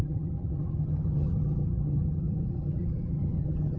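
Steady low rumble of vehicle engines and road noise while moving slowly, with a motorcycle running close alongside.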